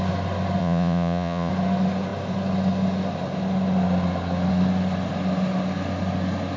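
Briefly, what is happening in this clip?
Kubota DC70 combine harvester running steadily while cutting and threshing rice, its diesel engine giving a continuous low hum that throbs slightly.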